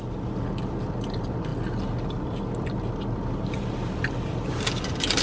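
Steady low hum of a car's air conditioning running inside the cabin, with faint chewing clicks and a brief rustle about five seconds in.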